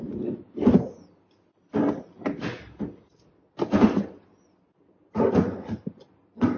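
Plastic drawer organizers being set down and slid into place in a kitchen drawer: a series of about six short knocks and scrapes with brief silences between.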